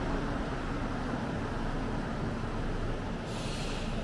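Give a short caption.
Bombardier NC-82 rubber-tyred metro train pulling into the station and braking to a stop. A low running rumble carries a motor whine that falls in pitch as it slows.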